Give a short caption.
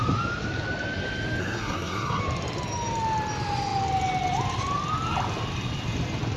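Emergency siren wailing slowly.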